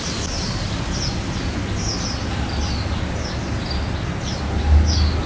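Small birds chirping: short, high, downward chirps repeating every half second or so over a steady low rumble, with a brief low thump about four and a half seconds in.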